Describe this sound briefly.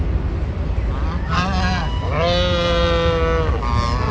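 Domestic geese honking.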